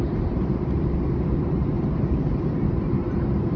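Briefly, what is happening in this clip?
Cabin noise inside an Airbus A321-211 taxiing: a steady low rumble from its idling CFM56 engines and airframe, with a faint steady hum.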